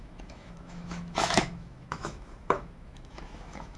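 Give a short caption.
Colouring on paper: short, irregular scratchy strokes of a colouring tool across the page, some a little louder than others, with pauses between them.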